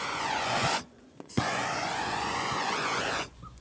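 Handheld gas torch on a yellow cylinder blowing its flame with a loud, steady hiss, in two bursts: one about a second long, then, after a short pause, a second of about two seconds that starts with a sharp click.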